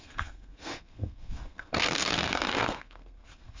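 A deck of tarot cards being shuffled by hand. There are a few light clicks of cards at first, then a dense rush of shuffling lasting about a second, starting about two seconds in, and then a few softer clicks.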